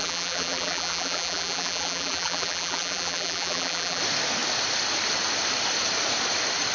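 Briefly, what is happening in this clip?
Steady rushing of a flood-swollen stream.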